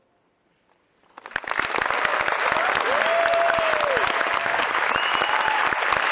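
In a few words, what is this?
audience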